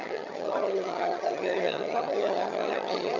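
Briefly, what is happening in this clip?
Steady background chatter of several people talking at once, with no single voice standing out.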